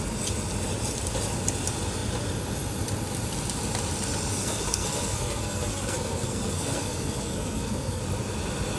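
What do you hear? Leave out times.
Cat 568 forest machine's diesel engine running steadily while it works close by.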